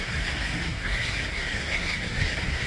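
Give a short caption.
A baitcasting reel being cranked, a steady whir of its gears, over low wind rumble on the microphone.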